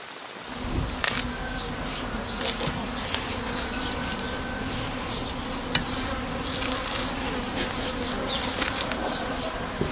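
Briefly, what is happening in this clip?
Small electric buffing-wheel motor humming steadily, with a couple of sharp clicks as a brass spoon blank is pressed to the spinning buff.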